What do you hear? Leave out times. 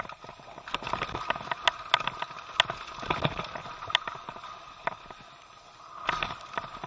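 Downhill mountain bike descending a dirt singletrack: steady rushing tyre noise with frequent sharp clacks and rattles as the bike runs over rough ground.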